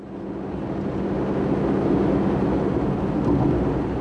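A car on the move: a steady low engine hum under road and tyre noise, fading in over the first second or two and then holding level.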